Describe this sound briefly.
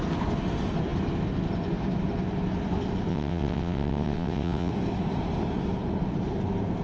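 CSX mixed freight train's covered hoppers and tank cars rolling past, a steady rumble of steel wheels on rail.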